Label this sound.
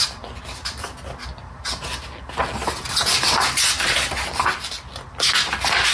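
paper rustling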